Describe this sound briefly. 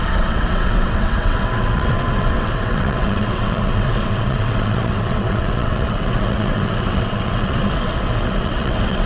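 Yamaha MT-09's inline-three engine running steadily at track speed, heard through heavy wind noise on an onboard microphone.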